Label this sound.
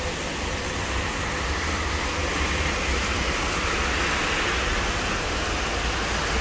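rain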